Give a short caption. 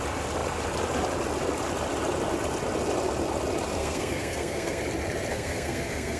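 Sand-and-water slurry gushing steadily from the outlet of a sand-pumping discharge pipe, with a low, steady engine-like hum underneath.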